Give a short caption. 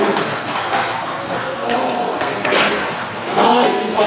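Table tennis balls clicking off paddles and the table in scattered strokes, with people talking over them.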